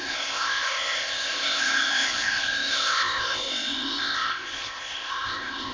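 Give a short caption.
Synergy N7 radio-controlled helicopter flying aerobatics: the whine of its motor and rotor rises and falls in pitch over and over, with rumble from wind on the microphone.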